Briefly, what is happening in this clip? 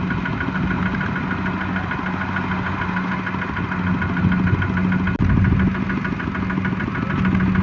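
Single-cylinder diesel engines of two-wheel walking tractors (Kubota ZT155) running steadily.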